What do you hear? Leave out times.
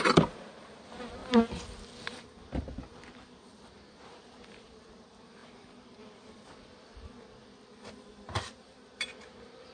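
Honeybees buzzing steadily around an opened hive.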